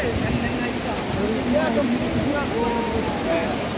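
Steady rushing of a large waterfall, with faint voices of people talking over it.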